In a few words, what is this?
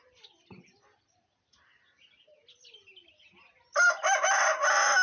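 rooster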